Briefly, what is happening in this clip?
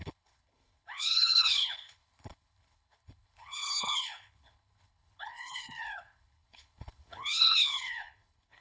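Newborn kitten yelling over and over.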